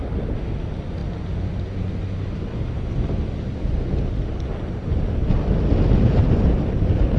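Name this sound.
wind noise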